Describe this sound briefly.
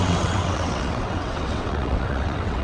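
City street traffic: vehicles running and passing with a steady low rumble.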